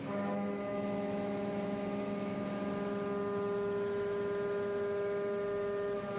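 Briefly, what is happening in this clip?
Walter BLAXX indexable face-milling cutter machining a metal block, a steady cutting whine with several held tones.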